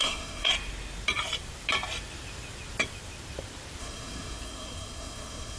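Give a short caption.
Metal slotted spoon clinking against a stainless steel saucepan and plate as cooked pasta shells are scooped out and served.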